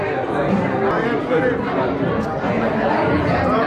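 Several people talking at once: overlapping, indistinct chatter in a room.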